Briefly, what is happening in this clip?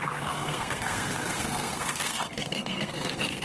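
Metal palette knife scraping and spreading thick acrylic paint across a canvas in repeated strokes of varying length.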